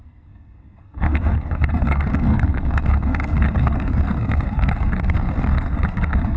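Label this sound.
glider landing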